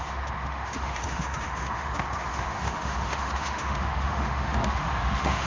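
A small dog digging into a mouse hole: a steady run of quick scratches as its paws and snout work through soil and dry grass stems, over a low rumble.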